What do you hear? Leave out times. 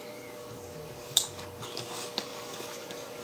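Nylon backpack being handled and closed up: fabric rustling and scraping, with a few sharp clicks from its fittings.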